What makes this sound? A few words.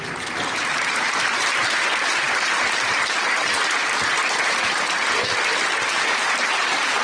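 audience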